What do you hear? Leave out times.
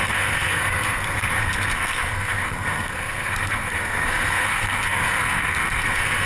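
Steady rushing noise of riding a bicycle on rough, cracked asphalt.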